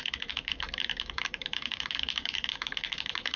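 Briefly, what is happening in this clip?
Fast, continuous typing on a custom mechanical keyboard (Metakey TENET70) with lubed and filmed Alpaca v2 linear switches, a PC plate and GMK keycaps.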